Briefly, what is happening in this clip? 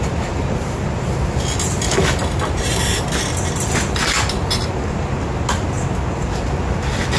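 Light metallic clinks and scrapes of steel tongs being worked by hand, the riveted jaws and reins knocking against each other as they are opened and closed.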